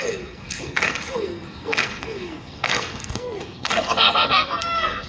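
Hand slaps landing on a boy lying on the ground, sharp cracks about once a second. Each slap is followed by a short falling cry, and there is higher-pitched yelling about four seconds in.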